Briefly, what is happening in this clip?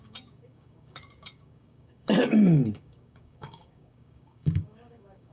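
Small scattered clicks and scrapes of a bottle opener working at the crown cap of a glass Jarritos soda bottle.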